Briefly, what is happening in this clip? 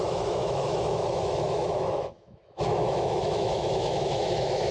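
A hot-air balloon's propane burner firing in two long, loud blasts.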